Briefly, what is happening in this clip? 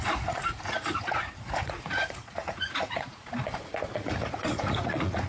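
Hooves of a pair of carriage horses on a dirt track, a steady run of dull knocks, with the harness and carriage rattling along.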